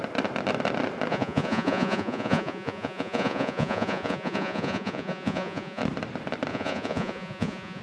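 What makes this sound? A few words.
fireworks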